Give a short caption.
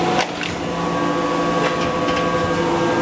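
Hydraulic press forming stainless steel sink bowls, with its machinery running as a steady hum with several pitches. The hum is broken a few times by sharp metal knocks and clanks.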